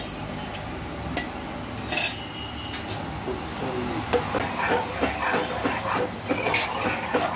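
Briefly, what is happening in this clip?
A spoon stirring thick dal in a metal pot, scraping and clinking against the pot's sides and bottom.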